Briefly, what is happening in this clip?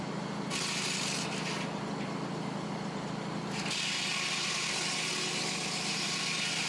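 Sawmill's large circular head saw ripping through a log.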